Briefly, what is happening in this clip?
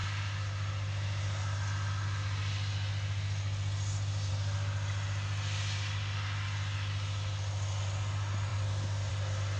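Titan armoured bridge layer's diesel engine running at a steady, constant speed with a deep, unchanging drone while it launches its bridge.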